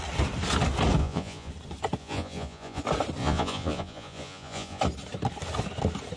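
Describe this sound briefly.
Items being handled and moved around in a box: irregular knocks, clicks, scrapes and rustles.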